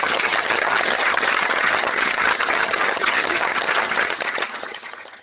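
Audience applauding, a dense patter of many hands clapping that starts at once, holds steady and fades away over the last second or so.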